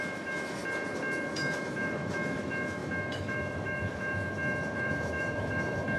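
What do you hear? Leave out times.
Freight train of tank cars rolling steadily past: a low rumble of wheels on rail with repeated clicks as the wheels cross rail joints. A level-crossing warning bell rings steadily over it.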